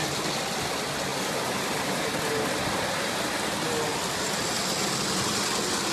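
Prewar Hornby O gauge tinplate trains running on three-rail metal track, making a steady, even rushing noise.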